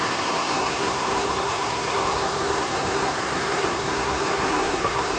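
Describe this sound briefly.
Heavytech 6N40 DSV mini rice mill, a huller with de-stoner and vibrator attachments driven by a 3 hp motor, running steadily during a demonstration: a continuous, even mechanical whir and hiss.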